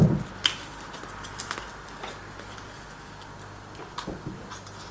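A few sharp little clicks from a plastic screw cap being twisted on a drink carton, spaced out over quiet room tone.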